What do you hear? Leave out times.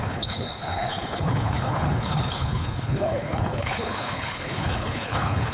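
A volleyball being played in a large, echoing gym: several sharp smacks of hands on the ball and the ball striking the court, spread through the rally, among players' shouts and chatter.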